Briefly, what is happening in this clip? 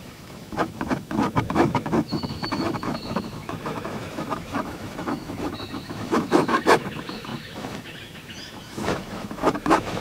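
A palette knife scraping and dabbing oil paint onto a stretched canvas.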